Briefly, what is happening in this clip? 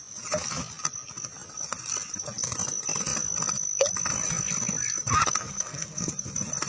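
Red-whiskered bulbuls bathing in a shallow rock pool: repeated splashing and wing-fluttering in the water.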